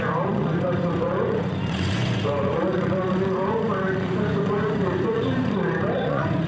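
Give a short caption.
Engines idling steadily, from the stopped race cars and a backhoe loader on the dirt track, under a distant public-address voice.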